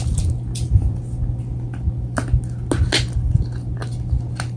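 Clear plastic shrink-wrap crinkling and crackling as it is picked and peeled by hand off a small serum box, in irregular sharp crackles with a few louder ones.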